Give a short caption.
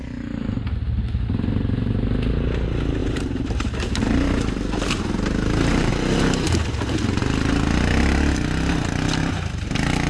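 ATV engine running steadily, with repeated crunching, snapping and clattering of sticks and logging debris.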